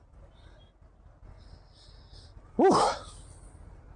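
A man's loud, breathy "whew" exhaled about three seconds in, its pitch falling, over a faint steady street background.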